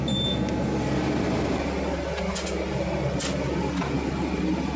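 xTool P2 laser cutter's fans hum steadily after the cut. A short beep sounds just after the start, and a couple of light clicks follow around the middle.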